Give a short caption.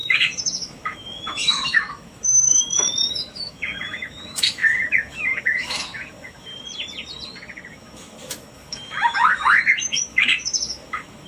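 White-rumped shama courtship calls.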